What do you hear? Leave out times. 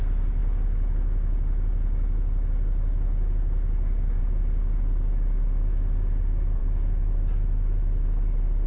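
Steady low rumble of a London double-decker bus running, heard from inside the bus, with a few faint clicks and rattles.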